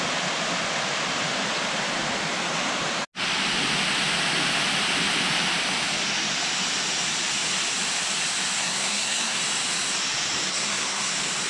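Steady rushing of water falling over a waterfall, an even hiss with no rhythm, cutting out for an instant about a third of the way in before carrying on.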